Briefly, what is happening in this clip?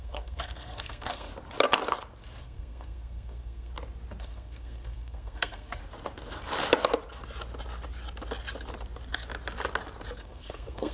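Plastic and cardboard toy packaging being handled and unwrapped: irregular crinkling and crackling with a few louder rustles, over a low steady hum.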